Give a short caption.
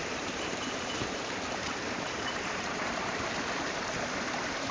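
Snowmelt runoff stream trickling and splashing over rocks down a trail, a steady rush of water.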